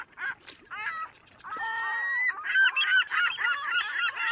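Birds honking: single evenly spaced honks at first, then, from about two seconds in, many calls overlapping as a flock.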